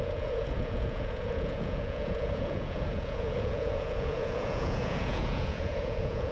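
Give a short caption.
Riding noise of a Brompton folding bicycle on a road: wind and road rumble with a steady hum.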